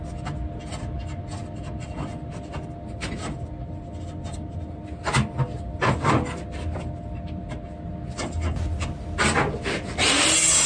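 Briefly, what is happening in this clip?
Light taps and scrapes of hand tools on a steel frame.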